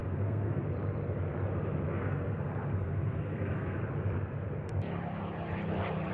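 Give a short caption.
Massed piston V12 engines of a formation of Spitfires and Hurricanes flying over, giving a dense, steady propeller drone.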